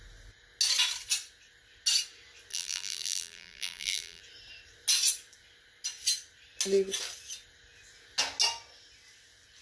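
Metal spoons clinking and scraping against each other and against a stainless-steel karahi as lumps of solid desi ghee are worked off a slotted spoon into the pan. The clinks come irregularly, singly and in short clusters.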